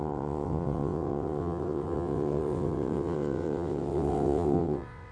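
Bow hummer (guangan) on a Balinese bebean plastic kite, droning steadily in strong wind, with wind rumble on the microphone; the drone stops shortly before the end.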